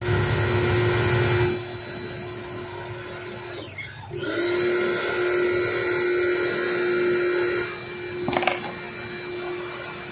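Electric hair clipper running with a steady buzzing hum that varies in loudness and cuts out briefly about three and a half seconds in before starting again, with a short rattle of clicks near the end.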